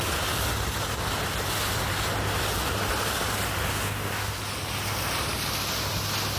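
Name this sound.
wind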